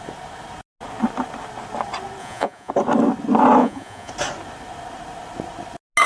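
Short bouts of scraping and small clicks from a utility knife working crumbled particleboard out of a damaged spot in a laminate countertop, broken by abrupt cuts to silence.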